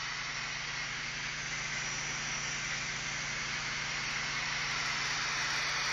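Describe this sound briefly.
Pressure washer spray hissing hard against a brick wall over the steady hum of the washer's engine.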